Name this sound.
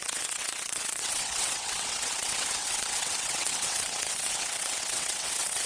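hiss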